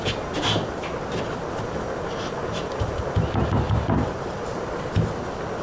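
Chicken drumstick dredged by hand in a wooden bowl of flour: soft rustling, then about five dull knocks in quick succession a little past the middle and one more a second later as the floured drumstick is shaken and knocked over the bowl.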